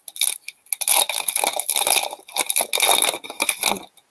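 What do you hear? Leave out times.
Foil wrapper of an Upper Deck hockey card pack crinkling and tearing as it is opened by hand.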